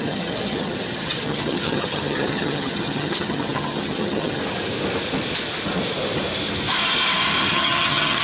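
GWR 2884-class 2-8-0 steam locomotive 3850 moving slowly at close range, its wheels rumbling with a sharp click about every two seconds. About seven seconds in, a steady high hiss of steam starts.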